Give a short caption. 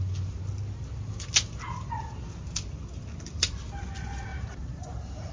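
Kitchen knife knocking on a thick wooden chopping block as garlic cloves are crushed and chopped: scattered sharp knocks.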